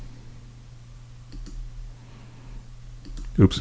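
A few faint clicks of a computer mouse as keyframes are selected and dragged in editing software, over a low steady hum.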